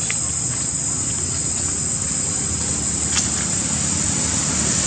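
A motor vehicle's low engine rumble, growing louder toward the end, over a steady high-pitched insect drone.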